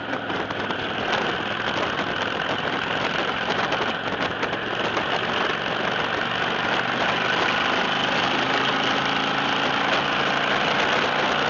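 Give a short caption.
Motorcycle engine running at road speed with steady wind rush over the microphone, the engine note easing off briefly a couple of times.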